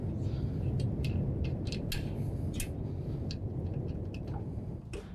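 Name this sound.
hand tools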